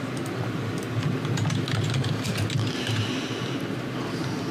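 Computer keyboard typing: a quick, irregular run of key clicks, busiest between about one and three seconds in, over low steady background noise.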